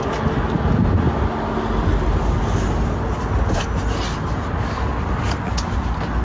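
A steady low rumble and hum with a faint constant tone, broken by a few light clicks and knocks of handling.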